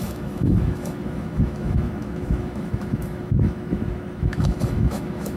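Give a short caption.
Hands handling a small plastic glue pot and unscrewing its cap: irregular low bumps and knocks with a few light plastic clicks, over a steady low hum.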